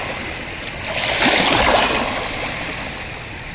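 Small waves lapping and washing up over a sandy shoreline, with one wash swelling louder about a second in before easing off.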